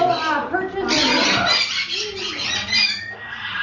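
Parrots squawking and chattering, a dense run of high, wavering calls from about a second to three seconds in, mixed with people's voices.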